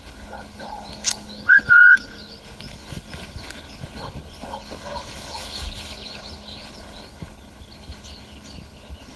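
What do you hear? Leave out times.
Small birds chirping and singing in the background.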